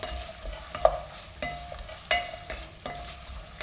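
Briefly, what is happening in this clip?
Chicken and vegetables sizzling in hot oil and ghee in a non-stick kadai while being stirred.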